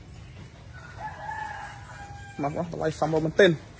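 A rooster crowing: one long, slightly wavering call beginning about a second in and lasting about a second and a half. It is followed by a man's voice, louder, near the end.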